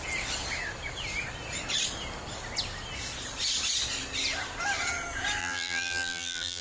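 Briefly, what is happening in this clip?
Several birds chirping and calling in the trees: many quick high chirps, with a few longer whistled notes that fall slightly in pitch.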